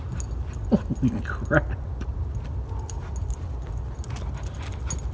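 A Goldendoodle puppy gives a few short, high whines or yelps in quick succession about a second in, over a steady low rumble.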